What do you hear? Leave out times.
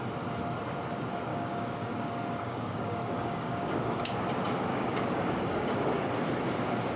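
Korail Gyeongchun Line electric commuter train heard from inside as it brakes to a stop at a station.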